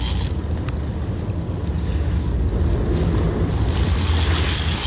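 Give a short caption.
Wind buffeting the microphone over a steady low rumble on a sportfishing boat at sea.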